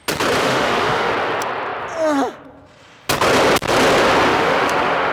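Two shotgun shots about three seconds apart, each followed by a long reverberant decay in a large enclosed shooting hall, with a brief shout between them.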